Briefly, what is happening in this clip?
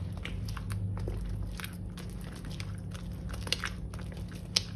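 Slime being worked by hand, squished and stirred, with many small wet crackles and clicks and a few sharper snaps, over a steady low hum.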